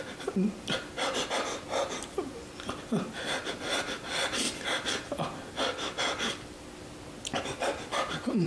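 A man panting and sucking air in sharp, hissing breaths through an open mouth, with a few short sounds in his voice, from the burning heat of the Paqui One Chip Challenge chip in his mouth.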